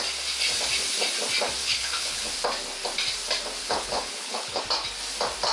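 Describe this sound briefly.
Minced garlic sizzling in hot oil in a Chinese wok.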